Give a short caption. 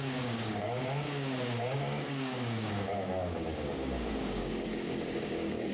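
An early-1970s two-stroke chainsaw running, its engine pitch rising and falling repeatedly as the throttle is worked without it picking up quickly.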